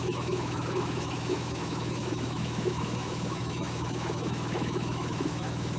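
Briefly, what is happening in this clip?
Small stationary diesel engine running steadily as it drives a corn husker-sheller threshing husk-on ears, a constant hum with frequent clicks and rattles throughout.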